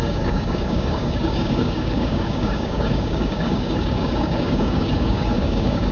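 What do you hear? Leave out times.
Steady engine and tyre noise heard inside a moving car's cabin, a continuous low rumble with no sudden events.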